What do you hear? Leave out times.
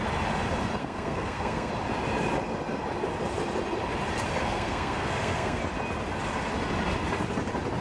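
Freight train's hopper cars rolling past at high speed: steady, loud clatter and rumble of steel wheels on the rails.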